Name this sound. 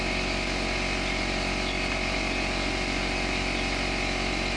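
machine hum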